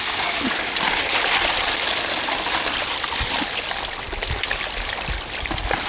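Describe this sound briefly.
Water poured from a bucket into a small metal gold sluice, running steadily down over the riffles and washing the gravel through.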